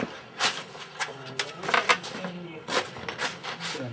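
A run of short, irregular knocks and rustles: handling noise as a person is laid down onto a rope-strung wooden cot.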